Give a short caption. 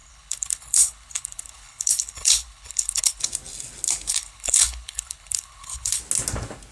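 Thin plastic wrapper label on a plastic Coca-Cola bottle crackling and crinkling in irregular clicks as fingers work it loose.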